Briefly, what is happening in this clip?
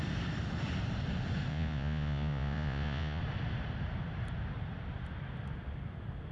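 Boeing 767-300 airliner's twin turbofan engines spooling up to takeoff thrust for a takeoff roll.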